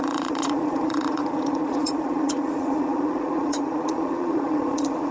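Motor oil poured from a quart bottle through a funnel into a Harley-Davidson Street Bob's oil tank: faint gurgling and several sharp clicks, over a steady hum.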